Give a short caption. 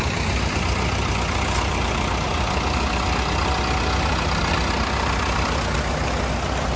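Old farm tractor engines running at low speed as tractors drive past one after another, with a steady low rumble.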